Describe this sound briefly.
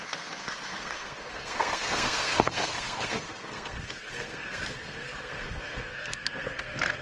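Mountain bike ridden over a rough trail: a continuous rattle of small knocks from the bike and tyres over stones and roots, with wind buffeting the microphone.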